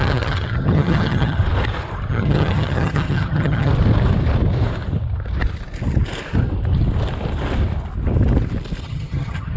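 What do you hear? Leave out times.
Skis sliding and carving over packed snow, the edges hissing and scraping in swells that rise and fall with the turns, with wind rushing over the microphone.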